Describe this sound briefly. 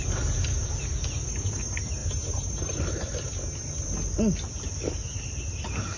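Steady high-pitched drone of insects.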